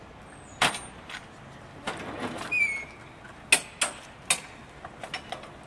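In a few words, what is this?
trailer door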